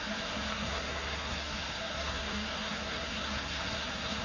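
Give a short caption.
Maximal LPG-fuelled counterbalance forklift's engine running steadily, an even low hum with faint steady whining tones above it.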